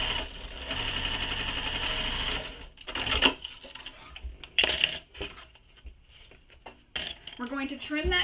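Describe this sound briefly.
Domestic sewing machine stitching a seam through two layers of vinyl.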